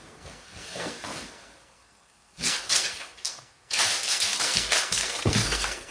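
Blankets and bedding rustling in bursts as a person gets into bed and pulls the covers over, with a soft thump on the mattress near the end.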